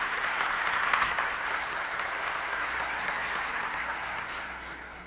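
Audience applauding: many hands clapping together, strongest in the first second or two, then gradually fading out near the end.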